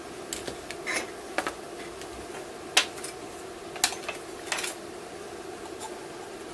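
Scattered small clicks and taps as a soldering iron and hand tools touch and shift a circuit board on a workbench, about seven in all, the loudest about three seconds in, over a steady background hum.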